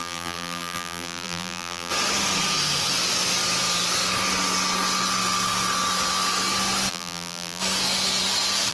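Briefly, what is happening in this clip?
Electric power tool motor running steadily under load: a constant whine over a loud even hiss, with no stops.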